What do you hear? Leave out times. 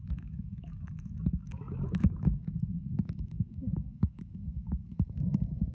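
Muffled underwater sound from a submerged camera in the sea: a steady low rumble of moving water with irregular clicks and knocks.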